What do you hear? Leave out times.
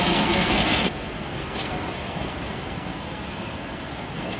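Electric tram running past close by: a steady rumble and clatter of steel wheels on rail.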